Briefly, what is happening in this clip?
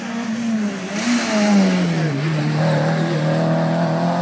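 Rally car engine at speed.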